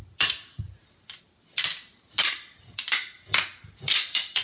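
Thin plastic knee-hockey sticks clacking against each other and the puck in a scramble: a quick, irregular run of sharp clacks.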